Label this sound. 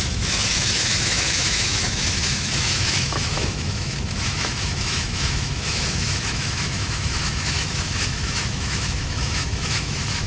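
plastic bag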